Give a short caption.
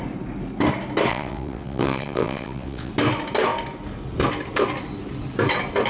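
Alpine coaster sled being hauled up the lift section of its steel track.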